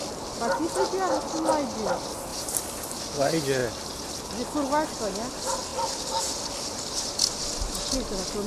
Utena district municipality, Lithuania - ice